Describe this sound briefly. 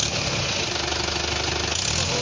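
Mahindra Yuvo tractor's four-cylinder diesel engine running steadily at idle, picked up close to its exhaust silencer.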